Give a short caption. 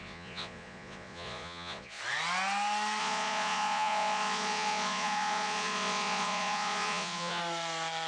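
A putty knife scraping and tapping as wood filler is pressed into pressure-treated wood, a few faint scrapes.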